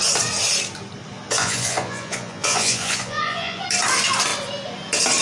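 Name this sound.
spoon and bowl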